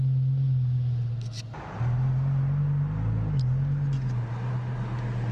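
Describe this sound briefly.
Audi R8's tuned V10 engine running at idle, with several brief throttle blips that raise its pitch and let it fall back.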